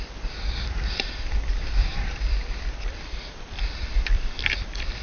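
A winded skier's heavy breathing after a fall in deep snow: several breaths in and out, with a few light clicks and a low wind rumble on the microphone.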